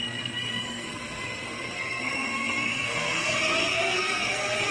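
Auckland Transport AM class electric multiple unit pulling away: its drive whine rising steadily in pitch as the train accelerates, with wheel and rail noise growing from about three seconds in.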